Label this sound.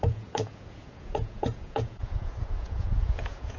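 hatchet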